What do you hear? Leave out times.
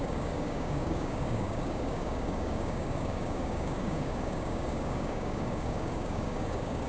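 Steady low rumble of road traffic, with a few sharp clicks.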